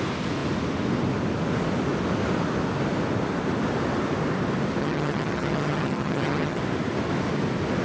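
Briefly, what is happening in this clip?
Ocean surf: a steady rushing noise of breaking waves, swelling slightly now and then.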